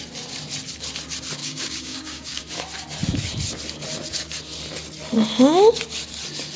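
Paintbrush scrubbing acrylic paint onto paper over a newspaper collage, a run of quick scratchy rubbing strokes. There is a soft thud about two and a half seconds in, and a brief rising voice-like sound about five seconds in.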